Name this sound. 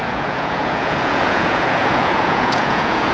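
road traffic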